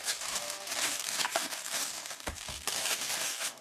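Clear plastic bag crinkling and rustling as hands pull it off a plastic blender part, with scattered small clicks. It eases off shortly before the end.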